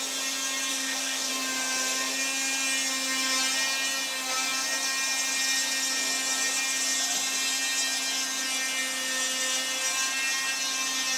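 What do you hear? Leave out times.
Spindle of a homemade iron-frame CNC router running steadily as its bit mills a 300 mm circle into a wooden board: a loud, steady whine with many overtones and the hiss of the cut.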